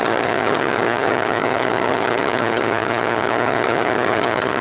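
O gauge model freight train rolling past: a steady rumble of the boxcars' metal wheels on the three-rail track, with a few faint clicks.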